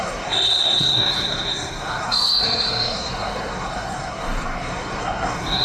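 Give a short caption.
Referee whistles in a wrestling hall.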